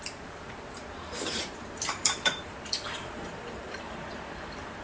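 A scatter of light clicks and clinks of chopsticks, a shot glass and a soju bottle handled on a table, one clink ringing briefly about two and a half seconds in.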